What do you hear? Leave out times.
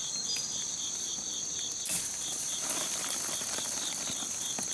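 Insects keep up a steady, high, pulsing drone, while branches are snapped in the undergrowth.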